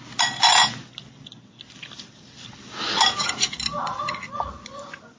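Chopsticks clicking against a ceramic bowl and moving pieces of boiled pork: two sharp clinks under half a second in, a few more about two and a half seconds in.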